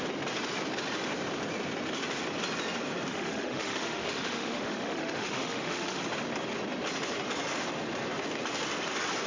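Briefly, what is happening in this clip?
Freight cars rolling past on the track: a loud, steady rumble with the clickety-clack of steel wheels over the rail joints.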